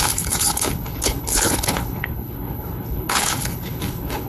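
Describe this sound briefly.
Pokémon booster pack's foil wrapper being torn open by hand.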